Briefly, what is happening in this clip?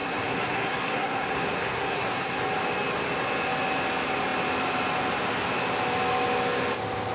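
Fendt Ideal 7T combine harvester running steadily, its engine and machinery giving a loud, even hum over a wide hiss.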